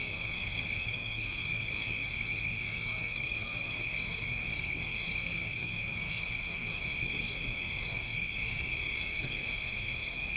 In the jungle outside Quibdo, Colombia - jungel1
Recording from jungle outside Quibdo, Colombia